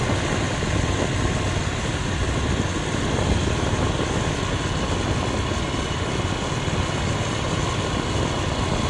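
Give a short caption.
Motor scooters riding along at a steady speed: small engines running under a steady rush of road and wind noise.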